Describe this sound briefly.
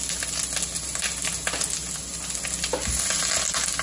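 Sliced shiitake mushrooms sizzling and crackling in a hot nonstick wok with only a little leftover oil.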